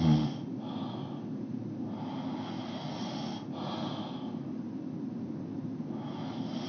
Soundscapes > Indoors
A person sleeping and gently snoring. Occasional moving around. In the background there is some night time traffic and the general, inescapable drone of a city.